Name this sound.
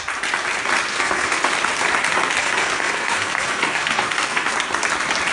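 applause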